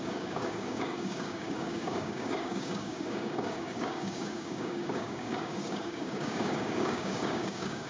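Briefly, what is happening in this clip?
Snow 600 HP four-stroke gas pipeline compressor engine running steadily, with the even, rhythmic clatter of its piston rods, crossheads and valve gear.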